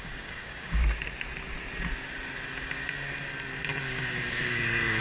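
Snowmobile engine running and approaching, faint at first and growing louder over the second half. A low thump about a second in.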